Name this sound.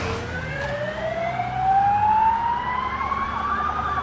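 police siren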